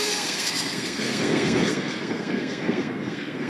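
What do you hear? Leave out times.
Electric ducted-fan RC model F-16 jet flying past.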